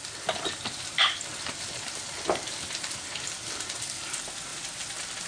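Food frying in hot oil: a steady sizzle with scattered pops and crackles.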